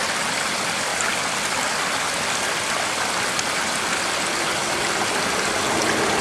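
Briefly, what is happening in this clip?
Small mountain stream running over rocks and little cascades: a steady rush of water.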